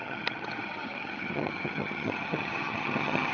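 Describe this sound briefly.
Tractor diesel engines running, growing steadily louder as the tractors approach.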